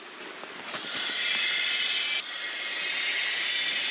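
Air rushing from a squeezed pump sack into an Itiwit Packraft 500 inflatable packraft during inflation: a steady hiss that builds over the first second, drops sharply about halfway through and then carries on.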